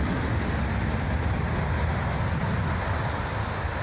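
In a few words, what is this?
jet airliner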